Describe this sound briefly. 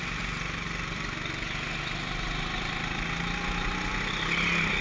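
Go-kart engine running at speed, its pitch climbing as it accelerates and dropping off as it slows for the corners, over and over through the lap.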